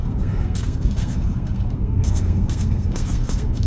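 A blade paring the thick skin of a corn on the little toe: quick, irregular light scraping strokes over a steady low hum.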